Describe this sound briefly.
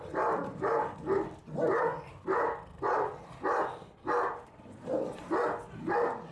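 Kurdish shepherd dogs barking in a fight.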